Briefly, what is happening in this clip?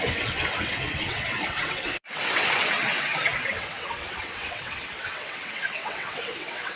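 Shallow mountain stream running and trickling over rocks, a steady rushing hiss.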